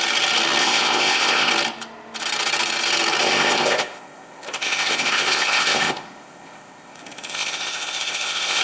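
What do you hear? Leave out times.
Lathe gouge cutting the outside of a spinning wood bowl blank.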